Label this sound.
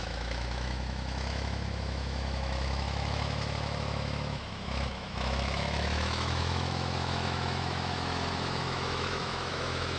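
tractor engine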